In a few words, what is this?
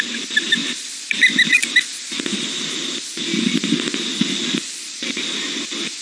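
osprey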